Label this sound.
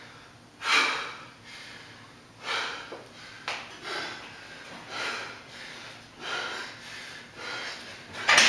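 heavy breathing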